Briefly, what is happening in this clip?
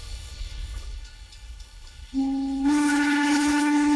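Norfolk & Western 475, a 4-8-0 steam locomotive, blowing its steam whistle over the low rumble of the running train. The whistle sounds a pattern of long blasts and short toots, each long blast sliding up slightly in pitch as it opens, and ends with a quick run of short toots.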